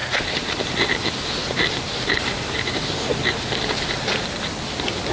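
A microfiber cloth wiping dried polish residue off a car's painted hood: faint, irregular rubbing and short scuffs of cloth on paint.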